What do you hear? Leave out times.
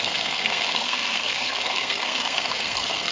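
Shallow water pouring and splashing over a muddy ledge into a small pool.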